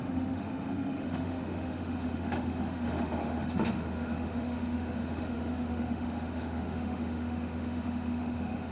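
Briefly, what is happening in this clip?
Diesel engines of a crawler excavator and a dump truck running with a steady hum.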